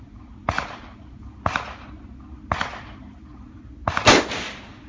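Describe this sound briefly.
Rifle shots on a shooting range from .22 rimfire rifles, including a Sako Quad Range.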